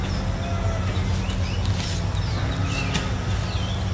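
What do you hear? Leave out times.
Outdoor rural background: a steady low rumble with short bird chirps here and there and occasional sharp clicks.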